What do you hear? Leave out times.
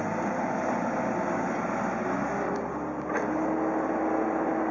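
Diesel engine of a Manitou rough-terrain four-wheel-drive forklift running steadily as heard from its cab, its pitch rising and falling a few times as it is revved while the machine drives and works the mast.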